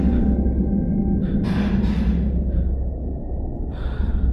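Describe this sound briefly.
A young man panting heavily, out of breath from climbing stairs.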